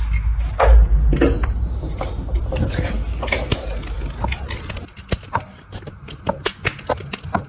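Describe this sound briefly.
Low handling rumble as a GFCI receptacle and its wires are worked by hand.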